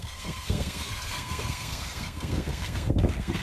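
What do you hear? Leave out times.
Hand-crank ice auger being set down and cranked into lake ice, its blades scraping and crunching through the ice in an irregular run of rasps and knocks. A steady low rumble of wind on the microphone runs underneath.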